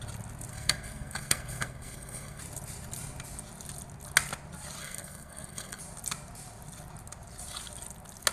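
Soft, wet squishing of a hand kneading and mashing boiled pumpkin and gram-flour dough in a steel bowl, with sharp clinks every second or two as the bangles and ring knock against the steel. A steady low hum sits underneath.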